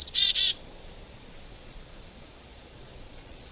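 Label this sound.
bird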